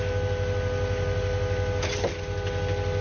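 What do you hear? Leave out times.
Concrete boom pump truck running hard while pumping lightweight concrete: a steady engine and hydraulic drone.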